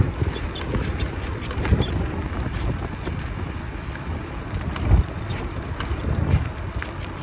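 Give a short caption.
A bicycle riding along a paved street, heard from a camera on its handlebars: a steady low wind rumble on the microphone and tyre noise, with scattered short clicks and knocks.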